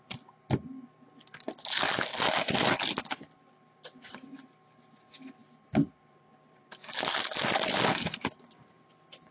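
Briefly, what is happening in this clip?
Trading cards being flipped and slid against one another in the hands, in four rustling bursts with a few sharp clicks between them.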